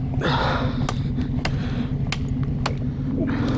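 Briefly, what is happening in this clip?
ATV engine idling steadily.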